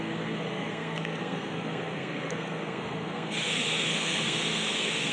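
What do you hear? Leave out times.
Stopped R32 subway train humming steadily at the platform.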